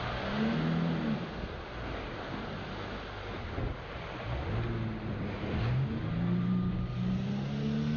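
Boat engine revving under way over wind and water rush, its pitch climbing briefly about half a second in, then rising again around halfway and holding high. The revs climb without the boat speeding up, which the crew take for a sheared propeller or gear.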